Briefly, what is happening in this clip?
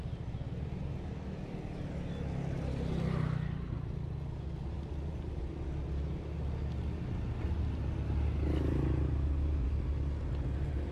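Road traffic: vehicles passing over a steady low rumble.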